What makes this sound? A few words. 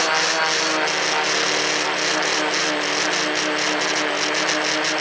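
drone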